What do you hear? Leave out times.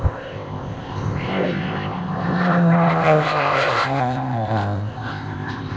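Jet Waco aerobatic biplane flying past.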